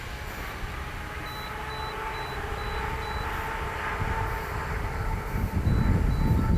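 Electric motor and propeller of a small depron J-Bug RC plane whining steadily as it flies low past and comes down on the tarmac, with wind buffeting the microphone, heaviest near the end.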